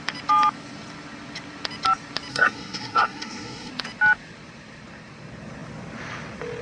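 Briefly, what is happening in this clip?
A touch-tone telephone being dialled.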